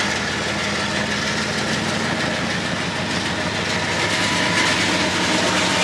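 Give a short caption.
Freight train of covered hopper cars rolling past.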